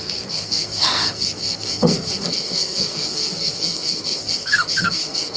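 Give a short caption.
Crickets chirping steadily, an even, fast pulsing trill.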